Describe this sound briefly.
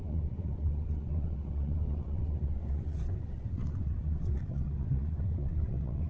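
Steady low rumble of a car being driven, heard from inside the cabin, with scattered light clicks and knocks over it.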